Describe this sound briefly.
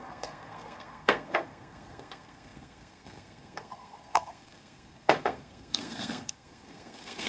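A spoon tapping on the rim of a stainless steel cup in a quick even run of about ten taps, knocking Dijon mustard off into the cup.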